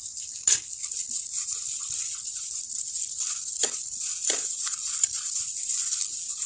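Close-miked eating of fried tilapia over a steady hiss: one sharp click about half a second in, then a few faint clicks as the fish is chewed and picked apart by hand, and a short low voice sound near the end.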